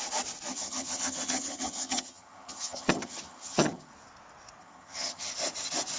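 Handsaw cutting through an expanded-polystyrene ICF foam block, a quick back-and-forth rasping stroke. The sawing pauses about halfway through, with two sharp knocks in the gap, then starts again near the end.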